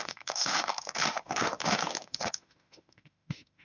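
A foil trading-card pack wrapper being torn open and crinkled in the hands for about three seconds, followed by a few light clicks of cards being handled.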